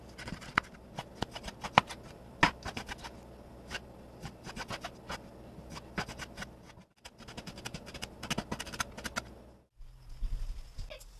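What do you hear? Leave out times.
A knife chopping coriander leaves on a wooden board: quick, uneven taps.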